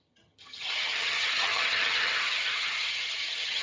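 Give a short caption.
Marinated chicken pieces deep-frying in hot oil in a wok.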